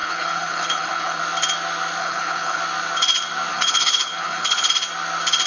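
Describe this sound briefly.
Small motors running steadily: a sewing-machine servo motor spinning a 400-grit diamond wheel and a little TT gear motor turning a broken carbide drill bit.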